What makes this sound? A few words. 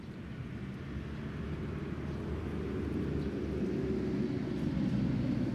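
vehicle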